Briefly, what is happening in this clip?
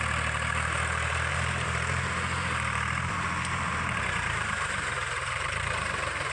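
Swaraj tractor's diesel engine running steadily under load as its steel cage wheels churn through flooded mud while puddling the field.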